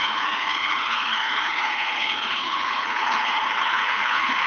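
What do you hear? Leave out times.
Model train locomotive's electric motor and gears whirring steadily as it runs along the track, heard up close from the train itself, with a faint click now and then as the wheels cross the track.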